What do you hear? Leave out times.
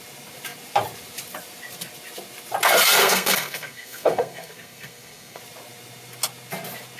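Galvanized sheet steel being handled and folded on a hand-operated sheet-metal bending brake.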